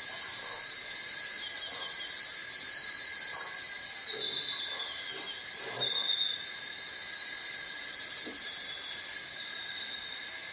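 A steady, high-pitched insect chorus that grows a little louder about three seconds in, with a few faint short chirps a second or two later.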